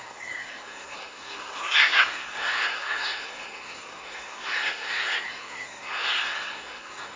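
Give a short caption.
Forest ambience of wild birds calling and chirping again and again, with a few short gliding chirps.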